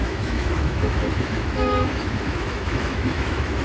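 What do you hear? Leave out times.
Long goods train of covered freight wagons rolling past at speed: a steady, unbroken rumble of wheels on rail.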